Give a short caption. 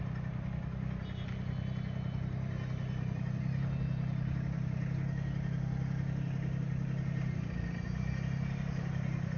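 Mini tractor's diesel engine running steadily under light load as the tractor moves across a yard.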